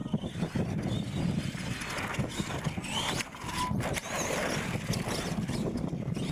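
Radio-controlled monster truck driving over a dirt course: its motor running and its tyres working over loose dirt and grit, a rough, uneven rumble with a brief faint whine about three seconds in.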